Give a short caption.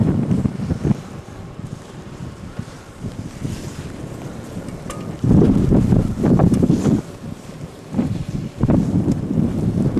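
Wind buffeting the camcorder microphone, a low rushing noise that comes in gusts.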